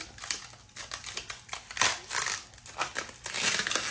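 Plastic packaging wrap crinkling and rustling as it is handled and pulled off, in quick irregular crackles.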